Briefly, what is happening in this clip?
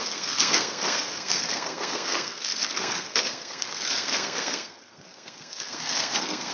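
Continuous irregular crunching and crackling over a steady high hiss.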